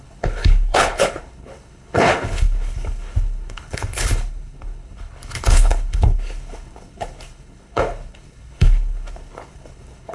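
A sealed trading-card box and its wrapping being torn open and handled: a string of sharp tearing and rustling noises at irregular intervals. Two short, sharp knocks come near the end.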